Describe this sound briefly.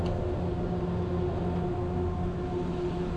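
Chairlift machinery running.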